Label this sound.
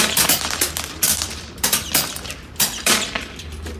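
air rifle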